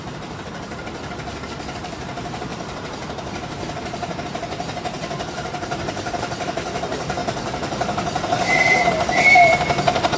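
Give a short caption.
A miniature steam locomotive built as a GCR 8K-class 2-8-0, with its passenger train, approaching from a distance and growing steadily louder.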